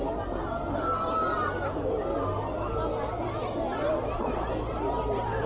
The Sart school, children are playing all around.